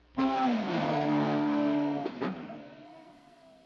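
A loud vehicle sound starts suddenly, holds a steady pitch for about two seconds, then fades away.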